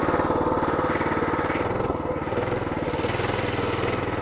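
Prototype mini bike's small gasoline engine running steadily under way, its firing pulses even. It settles a little quieter and lower about two seconds in.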